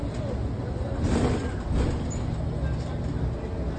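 Cabin noise of a moving New Flyer XDE40 diesel-electric hybrid transit bus: a steady low drivetrain rumble and road noise, swelling louder about one and a half seconds in.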